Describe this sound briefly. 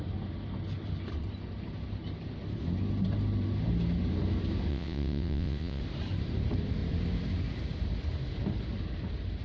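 Car engine and tyre noise heard from inside the cabin while driving slowly on a wet, partly flooded street. It is a steady low rumble that swells a couple of times.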